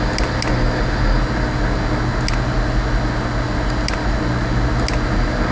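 Computer mouse button clicking about five times, single sharp clicks a second or two apart, two of them in quick succession about half a second in, over a steady low hum and hiss.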